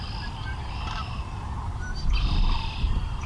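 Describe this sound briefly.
Outdoor soundscape on the Central Platte River: a steady low rumble with a continuous chorus of distant animal calls and many short, repeated high trilling calls overlapping.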